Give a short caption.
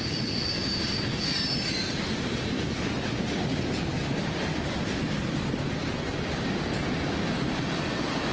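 Steel wheels of a freight train's tank cars and boxcars rolling past close by: a steady heavy rumble on the rails with a few sharp clicks.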